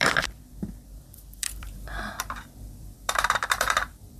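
A glass jar of Lotus Biscoff spread being opened by hand: scattered clicks from the jar and lid, then a quick run of crackly crinkling as the foil seal is peeled off the top, ending in a sharp click.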